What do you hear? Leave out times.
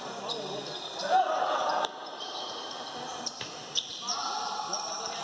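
Futsal being played on an indoor court: sharp thuds of the ball being kicked and bouncing, with players' and onlookers' shouts ringing in the large hall.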